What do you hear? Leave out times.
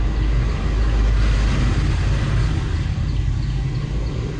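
Background ambience.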